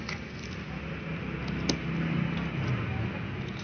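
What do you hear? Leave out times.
Fingers handling a cellophane-wrapped cardboard phone box, the plastic wrap giving scattered sharp clicks and crinkles.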